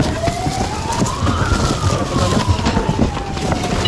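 Cardboard boxes and packaged goods being shoved and knocked about while rummaging through a crowded bin, with a steady crowd rumble. Over it, one long siren-like tone rises for a second and a half, then slowly falls.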